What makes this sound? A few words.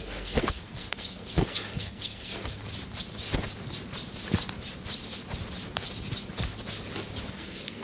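massage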